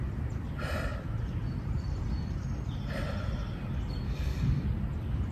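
A woman's forceful exhalations, one with each arm push: three breathy out-breaths about every two and a half seconds.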